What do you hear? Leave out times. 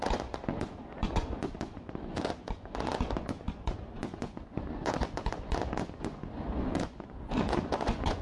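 Aerial fireworks display: shell bursts and crackling stars going off in a dense, continuous run of bangs and pops, with no pause.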